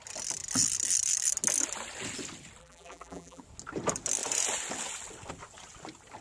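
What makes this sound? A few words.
fishing reel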